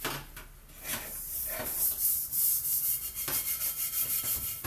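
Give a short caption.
Scouring pad scrubbing burnt-on black from a stainless steel pot in rapid back-and-forth strokes.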